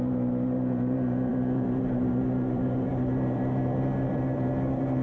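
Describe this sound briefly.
Yugo race car's engine heard from inside the stripped, caged cabin, held high and pulling steadily with a slowly rising pitch.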